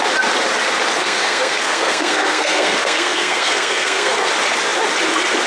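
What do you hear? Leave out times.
Steady rain falling, with single drops landing close by as sharp ticks.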